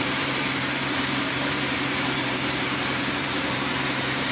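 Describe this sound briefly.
Sawmill band saw running steadily and ripping a teak log, a continuous machine hum under the hiss of the blade cutting through the wood.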